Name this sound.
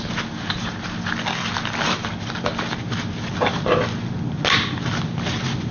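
paper towel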